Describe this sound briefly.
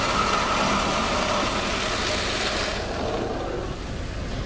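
High-pressure water jets of a Futura SSA automatic car wash striking the car's glass and body, heard from inside the car over a steady low machine hum.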